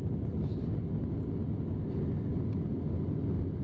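Cabin noise of an Airbus A320-family jet on its takeoff roll: a loud, steady low noise from the engines at takeoff power.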